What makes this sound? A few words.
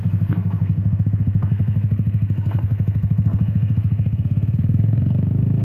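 motorcycle engine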